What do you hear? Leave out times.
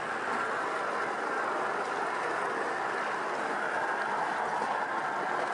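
Wheels of a hand-pushed railway trolley (a Manila 'train track taxi') rolling along steel rails: a steady running noise that does not let up.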